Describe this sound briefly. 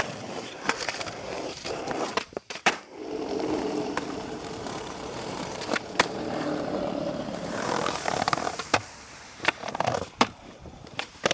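Skateboard wheels rolling over concrete and asphalt, broken again and again by sharp clacks of the board popping, hitting and landing.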